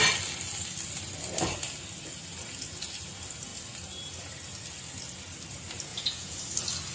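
Minced-chicken kebabs shallow-frying in oil in a ridged grill pan over a low flame: a soft, steady sizzle with a few crackling pops near the end. A short burst of louder sizzling at the very beginning as a kebab goes into the hot oil.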